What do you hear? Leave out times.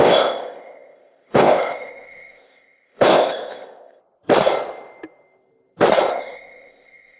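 Six 9 mm pistol shots from a Ruger MAX-9 striking a steel target, each a sharp crack and metallic clang that rings and dies away, some leaving a clear ringing tone.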